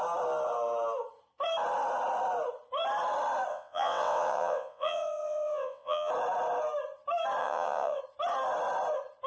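Cocker spaniel howling in a run of about nine long, scream-like cries, each roughly a second long with short breaks between them, some falling off in pitch at the end. This is the dog's separation-anxiety howling when left alone.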